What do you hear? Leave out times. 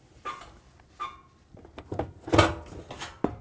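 Dishwasher's stainless steel outer door panel being pulled down and off the door.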